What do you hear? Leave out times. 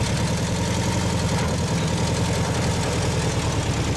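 Small narrow-gauge field-railway locomotive's engine running steadily as it hauls a train of steel tipper mine wagons.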